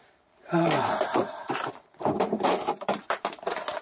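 A short exclamation, "Ah!", about a second in, then a run of scuffs, knocks and rustling from moving about among wooden boards and debris.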